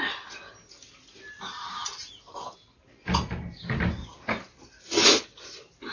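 A family eating by hand from stainless steel plates: irregular clinks and scrapes of the steel plates and tumblers, mixed with wet eating and drinking sounds.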